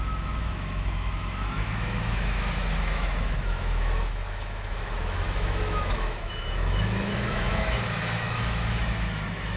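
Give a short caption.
Diesel engine of a John Deere loader tractor working dirt, its revs rising and falling again and again as it drives and pushes soil.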